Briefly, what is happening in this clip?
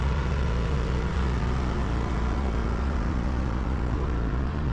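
Toro zero-turn mower's engine running steadily at a constant level.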